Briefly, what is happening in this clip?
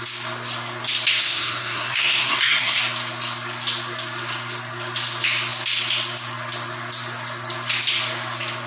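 Shower water spraying from a showerhead and splashing, a steady hiss with uneven splashes. A steady low hum runs underneath.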